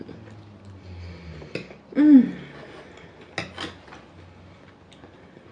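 Eating sounds: a metal fork clicking against a plate and mouth sounds of chewing, with a brief hum from the eater a little under two and a half seconds in.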